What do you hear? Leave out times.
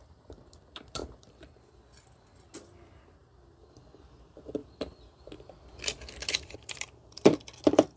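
Scattered sharp metallic clicks, snaps and clinks as welded nickel strips are pried and torn off 18650 lithium-ion cells with pliers and loose cells knock together.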